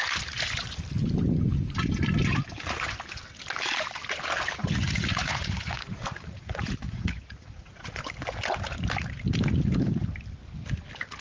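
Thick muddy water being scooped by hand with a bowl from a hole in the mud and poured out, sloshing, splashing and dribbling, several times over.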